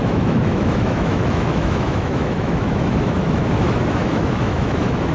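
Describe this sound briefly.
Steady wind rushing over a GoPro Hero 5 Black's microphone on a scooter moving at about 53 km/h, mixed with road and riding noise. It is an unbroken, even noise that is heaviest in the low range.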